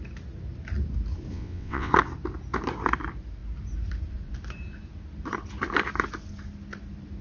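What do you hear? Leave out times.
Toy plastic pizza slices, pan and server being handled.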